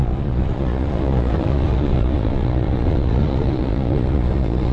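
Old museum tram running along street rails, heard from its open side window: a steady low rumble of wheels and running gear. It grows a little louder in the middle as a modern tram passes close alongside.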